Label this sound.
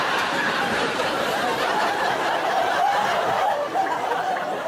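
crowd laughter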